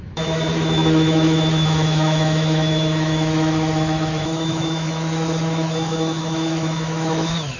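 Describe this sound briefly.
Electric random orbital sander fitted with a 320-grit disc, sanding a pine board.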